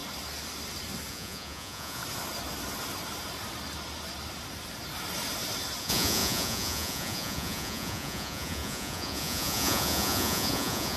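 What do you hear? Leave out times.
Ocean surf breaking and washing up on a sandy beach.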